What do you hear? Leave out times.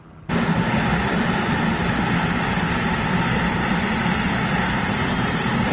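Jet fighter engines running steadily on the ground, a high whine over a rumble.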